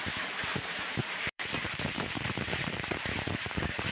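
Heavy rain mixed with small hailstones pelting wet paved ground: a steady hiss with a dense, irregular patter of sharp clicks, which grows thicker after a brief dropout about one and a half seconds in.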